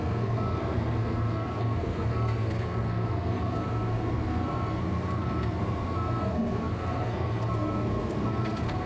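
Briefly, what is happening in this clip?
Diesel engine of a John Deere 909 KH feller buncher running steadily, heard from inside its cab.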